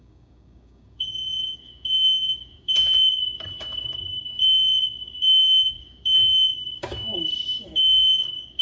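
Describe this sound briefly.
Household smoke alarm going off, set off by cooking.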